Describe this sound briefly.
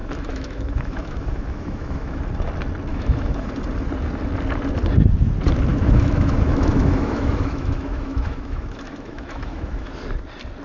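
Mountain bike riding down a dirt trail.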